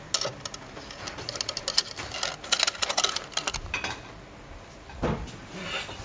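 A fork clicking and scraping in quick irregular ticks against the plates of an electric waffle iron as a heart-shaped waffle is prised loose, then a dull thump about four and a half seconds in.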